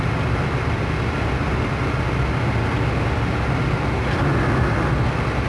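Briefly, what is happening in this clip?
Steady drone of a car travelling at highway speed, heard from inside the cabin: a low engine hum under tyre and wind noise.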